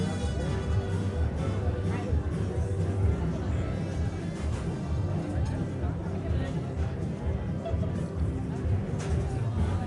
berlin, john-foster-dulles-allee: haus der kulturen der welt, terrasse - the city, the country & me: terrace of house of the cultures of the world
at the terrace during a concert of giant sand at wassermusik festival
the city, the country & me: august 5, 2011
Berlin, Germany, 5 August, 21:10